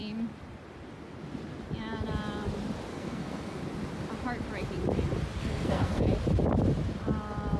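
Sea waves breaking and washing over a rocky cobble shore, swelling in the second half with the loudest surge about six and a half seconds in, with some wind on the microphone.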